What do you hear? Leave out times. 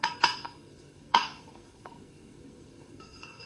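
Glass dessert cups clinking.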